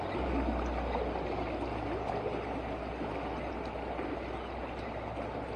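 Steady rush of flowing water from a swollen, flooded stream.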